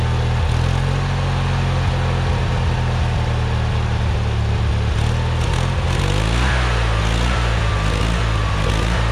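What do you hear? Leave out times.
A motor vehicle's engine running steadily.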